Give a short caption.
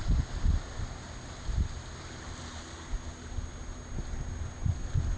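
Wind buffeting the microphone in irregular gusts, strongest at the low end, with two brief breaks where the sound cuts out.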